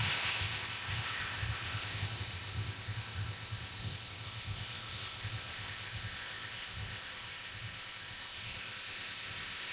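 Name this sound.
milling machine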